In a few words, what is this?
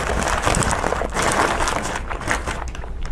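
paper wrapper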